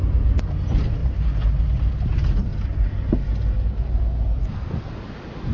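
Steady low rumble of a car driving at road speed, heard from inside the cabin. It cuts off suddenly near the end.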